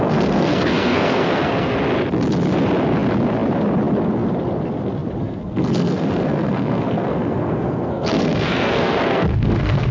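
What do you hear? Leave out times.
A run of loud explosions, one blast after another.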